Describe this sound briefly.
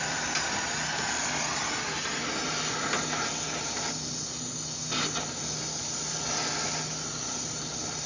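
Brazing torch flame hissing steadily as it heats copper refrigerant line joints.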